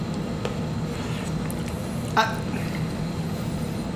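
Steady low hum of a room's air-conditioning, with one brief voice sound about two and a half seconds in.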